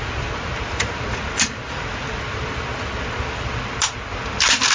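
AK-47 rifle being loaded and readied by hand: sharp metallic clacks of the magazine and action, one loud clack about one and a half seconds in and a quick cluster of clacks near the end, over a steady low hum.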